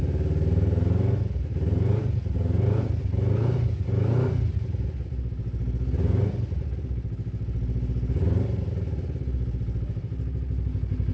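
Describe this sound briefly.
First-generation carbureted Kawasaki Ninja 250 parallel-twin engine running on the stand during a warm-up, held at light throttle around 2,000 rpm.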